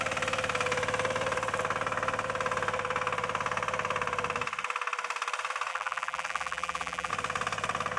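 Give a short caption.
Single-cylinder engine of a Kentavr walk-behind tractor running steadily under load as it pulls a potato digger through the soil.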